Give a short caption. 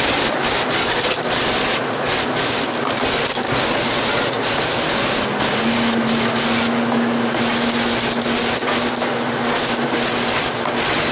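Aerosol spray paint can hissing in repeated bursts, with short breaks between passes and an occasional faint click.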